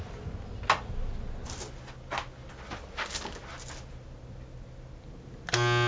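A few scattered knocks and clicks, then electric hair clippers switch on near the end and buzz steadily.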